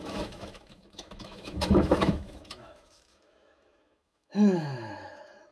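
Objects being handled and moved about, with a loud knock about one and a half seconds in, then a man's low falling grunt near the end.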